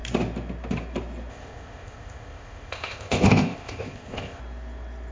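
Sharp metallic clicks and clacks from pliers working spot-welded nickel strip off 18650 lithium cells, with a louder clatter about three seconds in as the pliers and loose cells are set down on the workbench.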